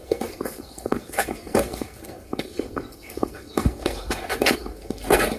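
Footsteps on a clay tennis court with scattered sharp knocks at irregular intervals, the loudest a little before the end.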